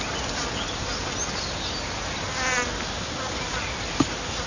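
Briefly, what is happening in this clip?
Insects buzzing steadily.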